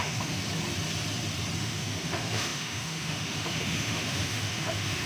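Ground spice paste of shallot, garlic and chilli sizzling in hot oil in a wok: a steady frying hiss that starts sharply as the paste goes in. A few light taps of the wooden spatula stirring it.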